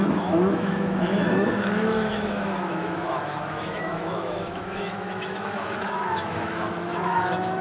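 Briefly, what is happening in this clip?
Peugeot 208 race cars running hard on track, their engine notes rising and falling with revs and gear changes.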